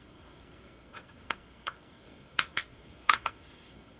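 A run of about seven short, sharp, light clicks at uneven intervals, starting about a second in, the loudest grouped in the second half, over a faint steady hiss.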